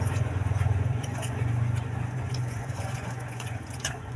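A low engine hum, strongest at first and fading after about two seconds, with a few short crackles of crunchy snacks being chewed, two of them near the end.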